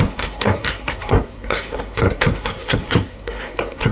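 Kitchen knife chopping whole almonds on a wooden cutting board: quick blade taps on the board, about three or four a second, with a brief pause a little past halfway.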